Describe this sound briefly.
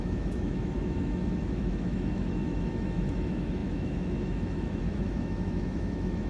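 Steady cabin noise inside an airliner climbing after takeoff: a low, even rush of engines and airflow with a faint steady whine on top.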